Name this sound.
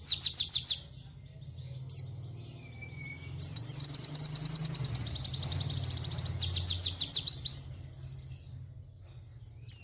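white-eye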